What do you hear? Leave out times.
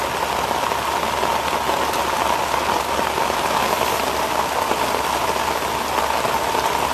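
Heavy rain falling steadily.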